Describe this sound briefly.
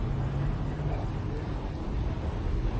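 Street traffic.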